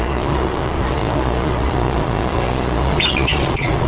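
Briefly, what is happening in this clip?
Caged lovebirds giving short, sharp, high chirps, singly and in quick little clusters at irregular intervals, over a steady low hum.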